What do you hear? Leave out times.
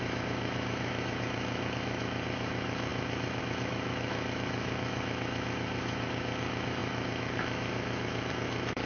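Small electric air compressor of a Maxi-Vent well-water aeration system running with a steady, even hum, pumping air into the tank to build a head of air for oxidizing iron and odor.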